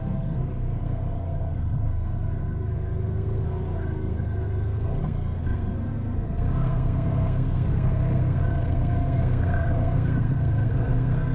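Polaris RZR side-by-side's engine running under way: a steady drone with a couple of steady higher tones over it, growing louder about six and a half seconds in.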